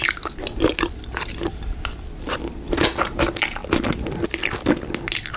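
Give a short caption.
Close-miked eating.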